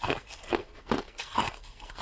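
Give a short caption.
Clear hard ice being bitten and chewed close to a lapel microphone.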